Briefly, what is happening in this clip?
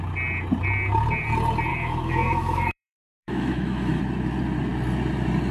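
Diesel engines of a JCB 3DX backhoe loader and a Mahindra Yuvo 415 DI tractor running, the tractor's engine revving up several times as it hauls a trolley heaped with soil.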